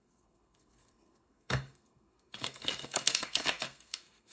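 A deck of tarot cards being shuffled by hand: one sharp snap of the cards about two seconds in, then a rapid flutter of card flicks lasting about a second and a half.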